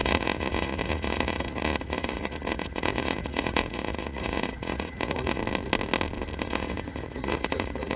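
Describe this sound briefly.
Passenger train running, heard from inside the carriage: a steady rumble and running noise without a break.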